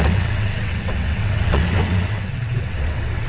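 Jeep Cherokee XJ engine running at low revs as the Jeep crawls up a sandstone rock ledge. The engine sound dips briefly about two and a half seconds in.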